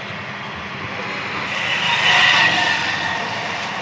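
Street traffic noise, with a vehicle passing close by, swelling and fading about one and a half to two and a half seconds in.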